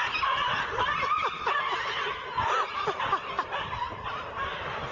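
High-pitched laughter, going on without a break.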